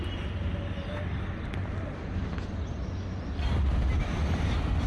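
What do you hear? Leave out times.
Open-air ambience: a steady low rumble of distant traffic.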